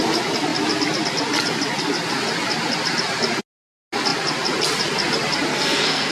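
An insect chirping in a steady high-pitched rhythm, about five chirps a second, over a constant outdoor hiss. The sound cuts out to silence for about half a second a little over halfway through.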